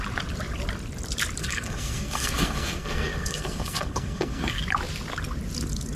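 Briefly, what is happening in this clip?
Stand-up paddleboard paddle working through calm canal water: soft strokes, with water trickling and dripping off the blade in scattered small splashes over a low steady rumble.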